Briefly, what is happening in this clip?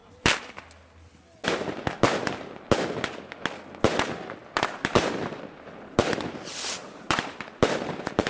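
Firecrackers and aerial fireworks going off in rapid, irregular succession: many sharp bangs, each with an echoing tail.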